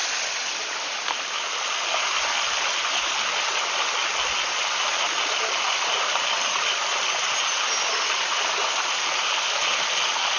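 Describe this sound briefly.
Small creek running over rock slabs into a pool: a steady, even rush of water.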